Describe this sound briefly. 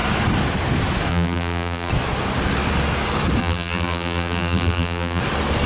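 Surf breaking and wind blowing over the microphone, with a fishing boat's engine running low underneath.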